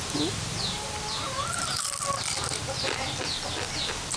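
Yard birds and chickens: small birds chirping in short falling notes, and a chicken's drawn-out call about one and a half seconds in, with a few scattered clicks over a low steady background hum.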